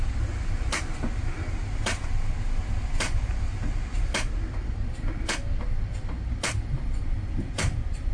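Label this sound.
ticking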